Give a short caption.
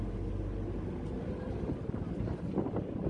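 Steady low rumble of a moving tour vehicle heard from inside, with some wind on the microphone.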